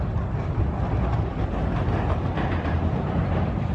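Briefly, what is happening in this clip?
Zamperla Windstorm steel roller coaster train running along its track, a steady loud rumble.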